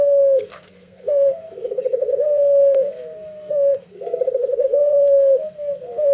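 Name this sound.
dove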